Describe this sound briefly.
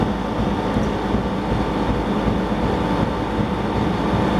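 Terex Finlay tracked mobile crusher running, a steady loud mechanical drone with a deep rumble and a few steady whining tones over it.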